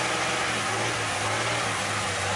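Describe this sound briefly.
Off-road trial truck engines working hard on a steep rocky slope, the revs climbing and falling as the trucks pull up the grade.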